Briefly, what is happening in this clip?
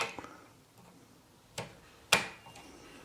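Half a dozen sharp, irregularly spaced metal clicks and taps. They come from pliers and a circlip working against a Land Rover prop shaft universal joint held in a steel bench vice, as the circlip is fitted into the joint's yoke.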